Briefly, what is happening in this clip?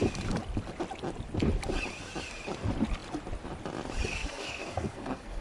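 Choppy lagoon water lapping and splashing, with wind buffeting the microphone.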